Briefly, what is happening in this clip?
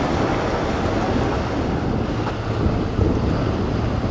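Steady wind noise on the microphone over the wash of sea waves.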